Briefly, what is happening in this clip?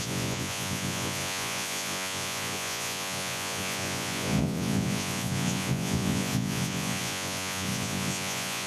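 Heavy hurricane rain falling steadily on foliage, a constant hiss.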